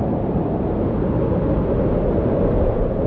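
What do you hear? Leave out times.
Waterfall and fast white water rushing close to the microphone in a rocky gorge.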